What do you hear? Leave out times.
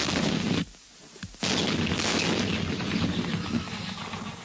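Field howitzer firing.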